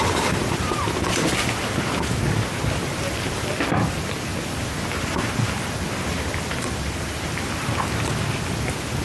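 A Norwegian Forest Cat and its kitten playing on a blanket: soft scuffling with a handful of sharp taps scattered through, the loudest about three and a half seconds in.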